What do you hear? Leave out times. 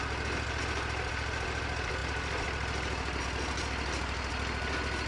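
Wood-Mizer hydraulic portable band sawmill: the engine idles.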